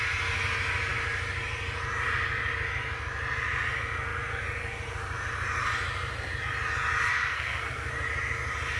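Driving simulator in operation: a steady low rumble under a steady hum and hiss, like vehicle running noise.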